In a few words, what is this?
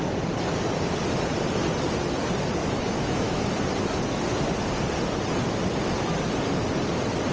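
waterfall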